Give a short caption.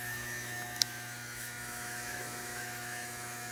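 Electric hair clippers running with a steady, unbroken buzz as they shave a head down to bald.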